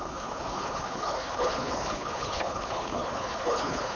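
Heavily amplified night-time forest recording: a steady noisy drone with hiss and a few faint ticks, played as a possible demonic growl.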